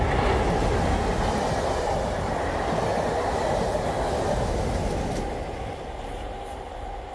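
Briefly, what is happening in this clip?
Colas Rail Class 37 diesel locomotives, with English Electric 12CSVT engines, passing with a test train.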